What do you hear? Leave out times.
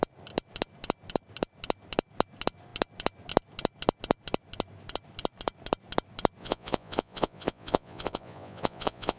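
Small hammer striking steel stamping punches into the wooden bowl.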